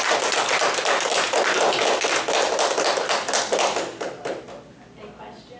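A small audience applauding: many hands clapping quickly together, thinning out and dying away about four seconds in.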